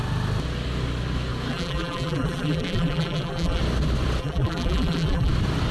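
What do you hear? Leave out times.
Honda Activa scooter on the move: engine and road noise with wind rumbling on the microphone.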